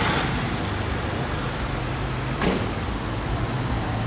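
Steady low rumble of city street traffic, with one short sharp sound a little past halfway.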